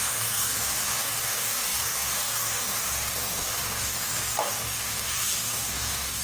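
Tamarind-and-date pulp poured into hot oil with cumin seeds and asafoetida, sizzling steadily in a non-stick frying pan as it is stirred with a spatula.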